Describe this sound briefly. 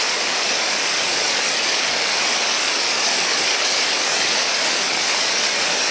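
Steady rush of whitewater pouring over a low river ledge and churning in the hole below, an even hiss with no breaks.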